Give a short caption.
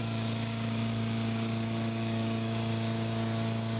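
Toro Recycler lawn mower's Tecumseh 6.5 hp GTS single-cylinder engine running steadily on its newly fitted aftermarket carburetor, the sign that the replacement has brought it back to running well.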